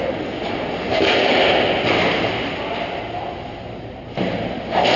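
Ice hockey play in a rink: a sharp hit about a second in, followed by skates scraping the ice, and another burst of skate scraping near the end.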